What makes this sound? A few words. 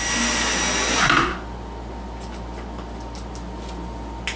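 cordless drill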